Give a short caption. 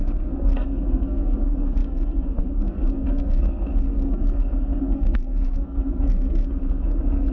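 Wind buffeting and road noise on a handlebar-mounted camera moving along a paved path: a loud, steady rumble with a low hum, scattered with small clicks and rattles.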